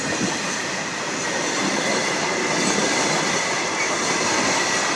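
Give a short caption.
Indian Railways electric locomotive and its goods train passing close by at speed.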